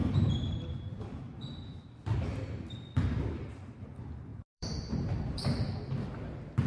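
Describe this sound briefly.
A basketball dribbled and bouncing on a hardwood gym floor, with players' sneakers squeaking and feet landing as they run the court.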